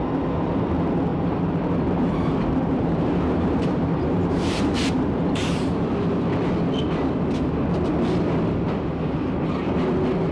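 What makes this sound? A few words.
train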